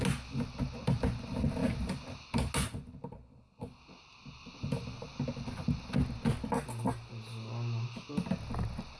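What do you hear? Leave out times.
Plastic top case of an HP Notebook 15 laptop being worked loose by hand: repeated clicks and crackles of plastic snapping and rubbing against plastic, over low knocks and handling noise.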